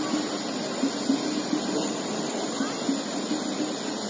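Fountain jet splashing into its stone basin: a steady hiss of falling water and spray.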